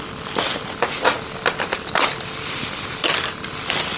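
Syngonium albo vines and leaves rustling and crackling against a moss pole as they are pulled loose by hand, in scattered short crinkles, about one or two a second.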